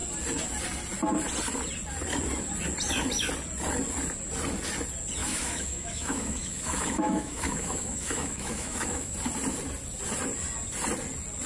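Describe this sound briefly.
Cow being milked by hand into a steel bucket: quick, regular squirts of milk hitting the bucket.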